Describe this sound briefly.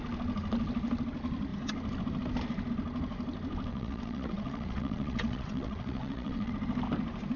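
Small Mercury outboard motor running at a steady low hum on the kayak.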